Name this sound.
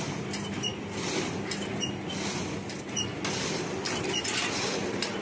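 date pitting machine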